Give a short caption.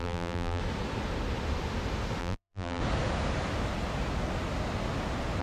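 Steady rush of river water pouring over rock ledges in a cascade, broken by a few brief silences.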